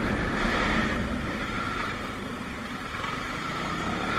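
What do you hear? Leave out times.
Traffic and wind noise heard while riding through city streets, swelling and fading as vehicles pass.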